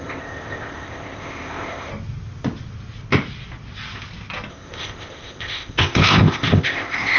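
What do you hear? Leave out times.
Nail gun firing a run of brads through flexible bender board into the edge of a round plywood top.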